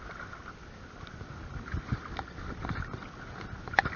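Spinning reel being cranked to bring in a hooked trout: a faint steady whir from the reel, with scattered splashes and knocks, the sharpest about four seconds in.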